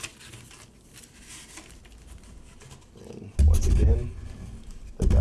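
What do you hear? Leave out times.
Cardboard poster tubes and their cardboard box being handled: faint scattered scrapes and taps.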